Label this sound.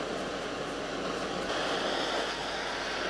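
gas torch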